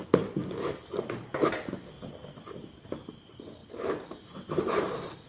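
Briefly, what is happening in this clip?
A wrapped cardboard box being handled and cut open with a small blade: faint, irregular scrapes, rustles and clicks of paper, tape and cardboard.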